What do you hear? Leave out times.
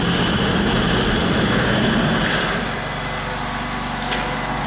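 Loud, steady noise of construction machinery at work.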